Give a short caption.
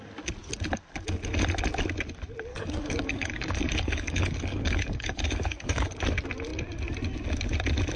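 Scooter riding over a bumpy dirt woodland trail.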